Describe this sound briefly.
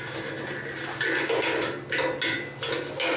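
Toothbrush wet with paint thinner scrubbing the bolts and roller brackets on the print arm of a manual rotary screen-printing press, to lift spray-tack residue and lint. Irregular scratchy brushing strokes.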